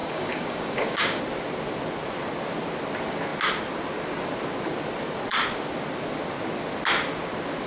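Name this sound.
wire cutters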